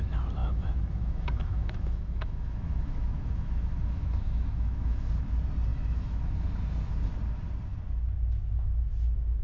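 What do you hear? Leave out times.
Steady low rumble of a passenger ferry's engines running while under way.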